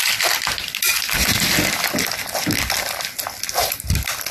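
Hands kneading and squeezing slime mixed with sprinkles and small beads: quiet, irregular crackles and squishes that fade toward the end.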